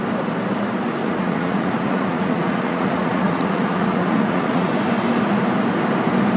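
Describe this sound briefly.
Electric limited express train running at a station platform.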